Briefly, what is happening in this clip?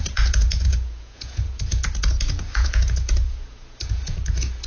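Typing on a computer keyboard.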